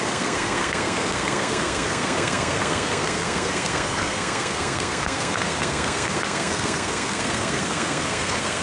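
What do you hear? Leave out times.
Steady hiss of heavy rain mixed with the rush of the flooded Kunthipuzha river running bank-full, with a few scattered sharp ticks.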